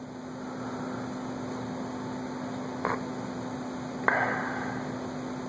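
Casablanca Centennial ceiling fan motor humming steadily as it comes up to high speed, the sound growing over the first second or so. A short sharp noise about four seconds in.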